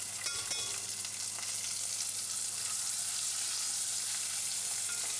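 Drained, soaked basmati rice sizzling steadily in hot ghee with whole spices in a heavy pan, starting as the rice goes in. A few light knocks about half a second in.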